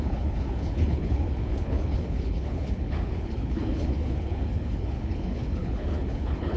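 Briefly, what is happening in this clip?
Empty coal hopper wagons of a freight train rolling past: a steady rumble with the wheels clicking over the rail joints.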